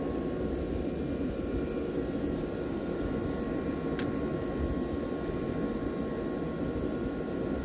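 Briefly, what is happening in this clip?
Steady drone of running boat machinery.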